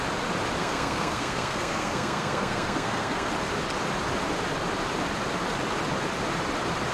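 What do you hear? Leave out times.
Mountain headwater stream rushing over boulders and small cascades: a steady, even rush of water.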